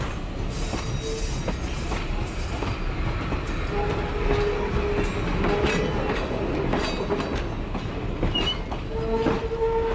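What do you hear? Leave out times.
Heavyweight steel passenger coaches rolling past close by, their wheels clicking and knocking over the rail joints.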